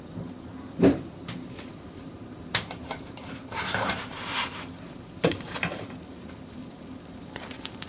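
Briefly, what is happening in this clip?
Black plastic slotted turner scraping and tapping against a nonstick frying pan as it slides under a thin fried egg.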